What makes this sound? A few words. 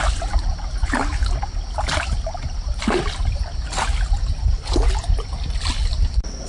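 water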